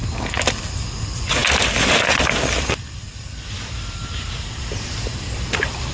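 A quick flurry of sharp knocks and scrapes about two seconds in. Then an abrupt drop to a quiet natural background with an occasional faint tick.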